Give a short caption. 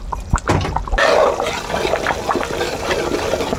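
A pot of thick dinuguan sauce being stirred, with scattered clicks and scrapes.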